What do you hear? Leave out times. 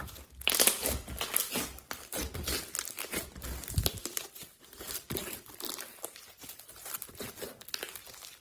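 Pink slime with clay and glitter mixed in being squeezed, stretched and folded by hand, giving dense, irregular crackling and clicky squishes.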